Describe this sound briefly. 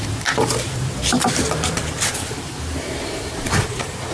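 A marker pen scratching across cardboard as a circle is traced.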